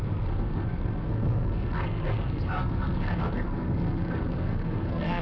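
Steady road and engine rumble inside a car's cabin at highway speed, with a voice talking over it from about one and a half seconds in.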